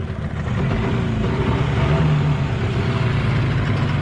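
The rebuilt 25 hp Yamaha two-stroke outboard running steadily while pushing an inflatable dinghy, picking up slightly about a second in.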